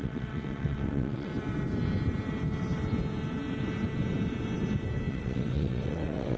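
Engine of a 550-size no-tail-rotor radio-controlled model helicopter running steadily in flight, a constant engine tone with many overtones, over an uneven low rumble.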